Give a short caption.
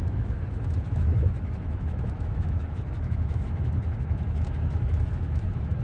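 Road noise inside a moving car's cabin: a steady low rumble.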